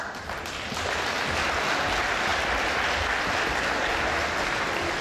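Audience applause that breaks out suddenly just after the start, swells within about a second and then holds steady.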